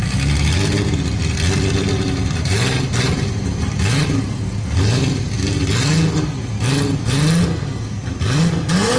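Turbocharged VR6 engine of a MK2 Golf GTI revved over and over at the drag-strip starting line before launch, its pitch climbing and falling about once a second.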